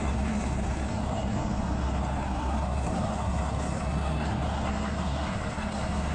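Farmtrac 45 tractor's three-cylinder diesel engine running steadily under load as it pulls a land leveler across loose soil. It grows slowly fainter as the tractor moves away.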